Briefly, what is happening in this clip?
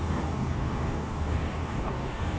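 Motorcycle riding at a steady cruising speed: a constant low engine hum mixed with wind and road noise on the bike-mounted camera's microphone.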